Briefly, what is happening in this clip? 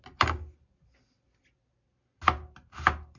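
Kitchen knife cutting Korean radish and onion on a plastic cutting board: sharp knocks of the blade hitting the board, coming in short irregular runs.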